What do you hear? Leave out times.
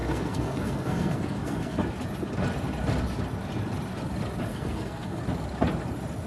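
Narrow-gauge Kerr Stuart steam tank locomotive running along the line, heard from its footplate.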